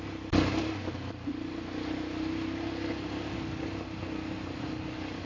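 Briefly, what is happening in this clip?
Quad bike (ATV) engines running steadily while riding along.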